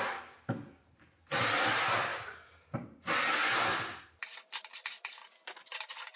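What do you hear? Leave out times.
Paint scraper's blade scraping dried glue off wooden boards. Four long strokes down the board.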